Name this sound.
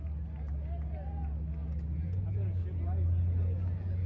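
truck engine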